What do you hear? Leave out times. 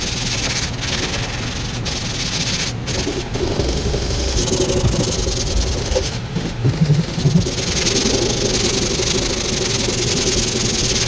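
Sandpaper rubbed by hand over body filler on a van's sheet-metal roof: a steady scratchy hiss in long strokes, broken by a few short pauses.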